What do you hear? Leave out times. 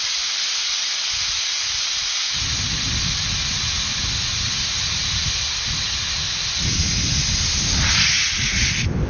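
Air hissing steadily out of a Jeep Cherokee XJ's off-road tyre through the valve stem with the core pulled, airing it down to about 10 PSI for the trail.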